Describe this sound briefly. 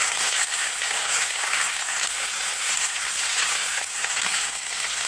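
Finely chopped onions sizzling and crackling steadily in hot mustard oil in a kadhai, with a metal ladle stirring them.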